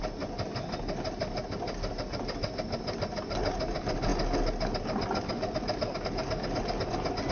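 7¼-inch gauge miniature steam locomotive running along the track, its exhaust beating in a rapid, even rhythm.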